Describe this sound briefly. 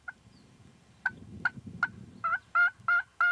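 Turkey yelps and clucks.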